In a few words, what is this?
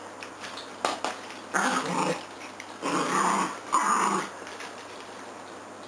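dog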